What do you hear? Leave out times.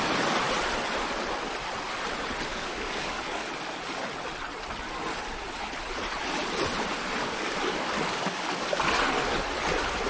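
Small sea waves washing onto a pebble beach.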